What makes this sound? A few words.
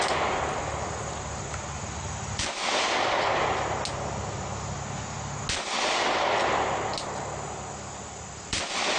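pistol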